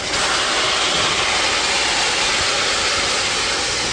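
Freshly washed, wet bhaji greens dropped into hot oil with onions and peppers in a metal pot: a small knock, then a loud, steady sizzling hiss as the water hits the oil, easing off slightly.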